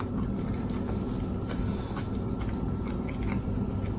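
Close-miked chewing of food: faint, scattered wet mouth clicks and small crunches over a steady low hum.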